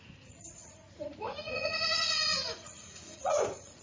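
A baby goat bleating once, a single drawn-out call of about a second and a half, followed near the end by a shorter, harsher sound.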